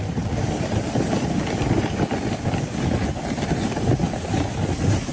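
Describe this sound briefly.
A sled sliding fast over packed, rutted snow: a continuous rough rumbling and scraping of the sled bottom on the snow.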